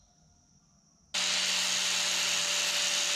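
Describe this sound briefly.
Two light knocks.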